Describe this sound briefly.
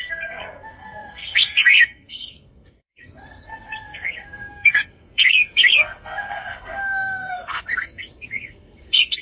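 Red-whiskered bulbul singing.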